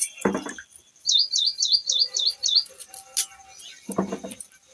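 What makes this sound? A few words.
bird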